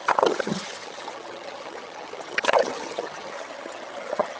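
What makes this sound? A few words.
stream splashing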